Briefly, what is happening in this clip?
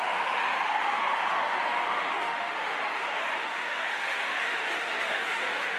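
A congregation applauding steadily, with crowd voices mixed in.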